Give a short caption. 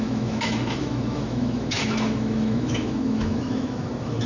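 A steady low hum with a few sharp knocks and clinks.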